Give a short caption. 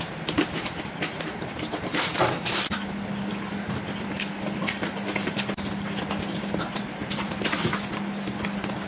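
Close-up eating sounds: chewing and chopsticks tapping on dishes as food is picked up.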